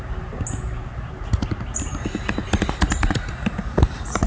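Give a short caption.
Computer keyboard typing: keys clicking in quick, irregular runs as a sentence is typed out.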